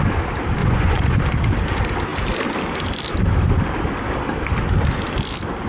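Fishing reel clicking irregularly while a hooked smallmouth bass pulls on the line, over wind on the microphone and choppy water lapping at the kayak.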